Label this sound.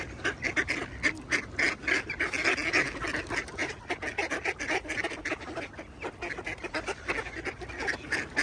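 duck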